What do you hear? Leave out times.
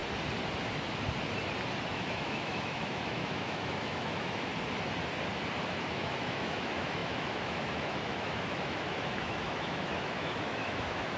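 Rocky mountain river rushing over stones: a steady, even rush of water with no change.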